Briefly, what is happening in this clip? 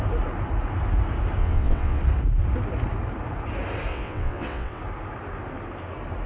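City street sounds: a tram at a stop, indistinct voices and traffic.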